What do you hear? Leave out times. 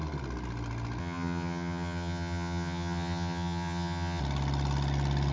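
John Deere 210 backhoe loader's engine running steadily at low speed as the machine is driven.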